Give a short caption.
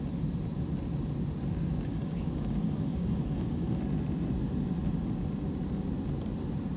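Cabin noise of an Airbus A320 on short final: a steady roar of engines and rushing air.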